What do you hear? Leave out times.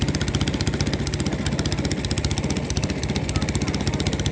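Engine of a small wooden river boat running steadily while under way, a dense, even low chugging.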